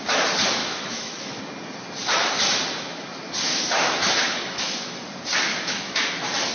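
Lisoaz LP1200 automatic pallet nailing line at work: sharp pneumatic shots, each with a short hiss of air. Two pairs come first, then a quicker run of about eight through the middle.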